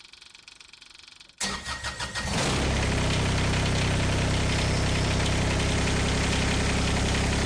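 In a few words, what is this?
tractor engine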